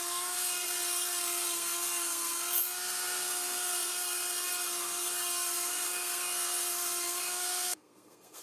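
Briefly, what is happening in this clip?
Handheld rotary tool (Dremel) with a small sanding drum grinding the teeth off a 3D printed plastic gear.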